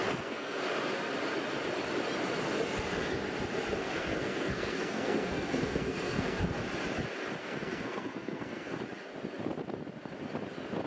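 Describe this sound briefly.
A train running past close by on the track, with a loud steady noise of wheels on the rails throughout.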